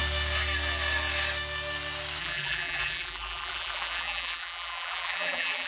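Handheld electric stone cutter cutting a circular basin hole through a granite slab. The grinding comes in about four loud stretches with quieter gaps, over a steady motor hum that fades near the end.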